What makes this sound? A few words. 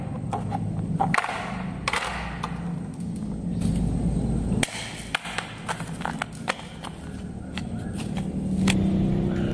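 marble run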